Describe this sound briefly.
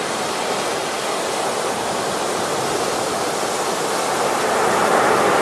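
Beach surf: waves breaking and washing in over a steady hiss of surf, the rush swelling and falling away several times.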